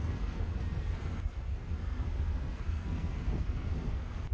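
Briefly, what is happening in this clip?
Steady low rumble of wind buffeting the microphone of a camera mounted on a road bicycle riding at about 38 km/h.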